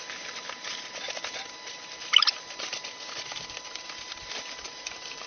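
Crinkling and rustling of an aluminium-coated insulation sheet and nylon tent fabric as the sheet is spread out on the tent floor, with a sharper crinkle about two seconds in.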